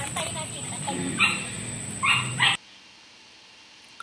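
Three short, high-pitched yelps over faint background voices, then the sound cuts off suddenly about three quarters of the way through, leaving near silence.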